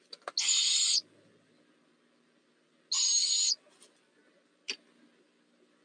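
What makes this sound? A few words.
owlet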